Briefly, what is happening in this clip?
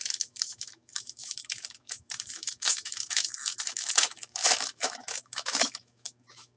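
The foil wrapper of a hockey trading-card pack being torn open and crinkled by hand. A few light clicks come first.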